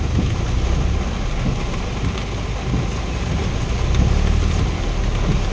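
Heavy rain on a vehicle's roof and windshield, heard from inside the cab, with a low engine rumble underneath.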